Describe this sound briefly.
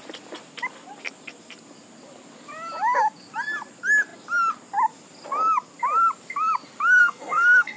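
Young puppies whimpering and whining in short, high, arching cries.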